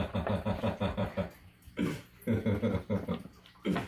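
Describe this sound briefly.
A cat eating wet food mashed into a plastic slow-feeder bowl.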